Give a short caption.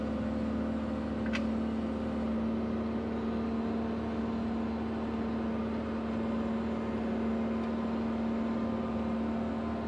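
Hyundai excavator's diesel engine and hydraulics running steadily with a constant hum, heard from inside the operator's cab as the machine travels with a heavy concrete block slung from its bucket.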